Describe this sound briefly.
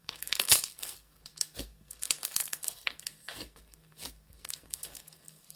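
Thick red slime being stretched, pressed and folded by hand, giving an irregular sticky crackling, with several louder bursts as it is pulled apart.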